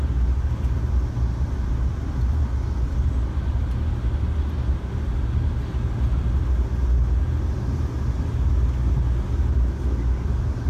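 Steady low rumble of a moving passenger train, heard from inside the car as it rolls along the track at speed.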